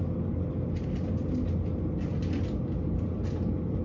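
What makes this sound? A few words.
room tone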